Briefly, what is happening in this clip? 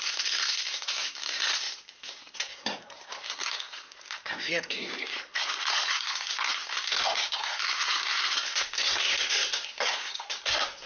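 Cellophane and plastic candy wrappers crinkling and rustling as wrapped sweets are handled inside an opened hollow plastic surprise egg, with sharp clicks and a few low knocks of the plastic egg halves.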